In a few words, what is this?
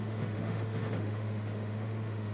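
backhoe loader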